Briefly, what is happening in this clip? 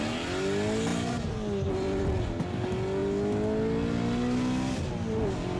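BMW E92 M3's V8 with a valved IPE exhaust, heard from inside the cabin, revving hard under acceleration through the gears with the exhaust valves open.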